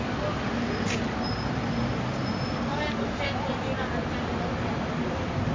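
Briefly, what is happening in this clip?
Steady street traffic noise from passing road vehicles.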